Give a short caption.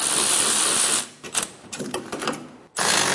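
Socket ratchet clicking in irregular strokes.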